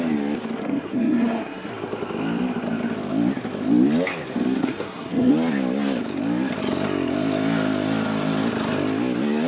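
Husqvarna TE300 two-stroke dirt bike engine revving up and down as the throttle is worked over rough trail, its pitch rising and falling every second or so, then holding steadier near the end.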